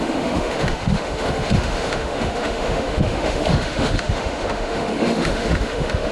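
Mountain bike ridden over rough ground, heard on an action camera: a steady rumble of wind on the microphone and tyre noise, with frequent short knocks and rattles from the bike.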